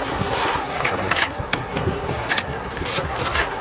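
Shallow river rushing steadily over stony riffles, with long-handled shovels scraping and knocking against streambed stones and gravel several times as the bed is dug.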